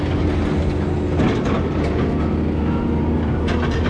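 Hydraulic excavator running steadily with the low drone of its diesel engine, working a car-dismantling claw on a scrapped car, with a few short metal clanks.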